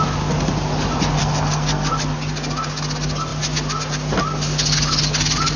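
A paintbrush sweeping parting powder off a packed green-sand mould and its hammer patterns: fine scratchy clicks that thicken into a crackly brushing hiss around five seconds in, with a sharp tap just before. A low steady hum and a faint short chirp repeating about every three quarters of a second run underneath.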